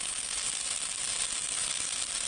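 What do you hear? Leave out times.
Old Moog Nico 'Zauberstäbe Extra bunt' sparkler burning with a dense, steady hissing crackle, the strange crackling sound these old sparklers make.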